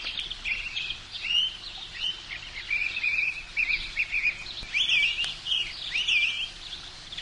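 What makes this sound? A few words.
bird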